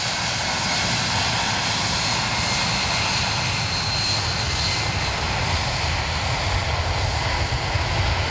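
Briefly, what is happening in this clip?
Boeing 767's twin turbofan engines spooling up to takeoff thrust.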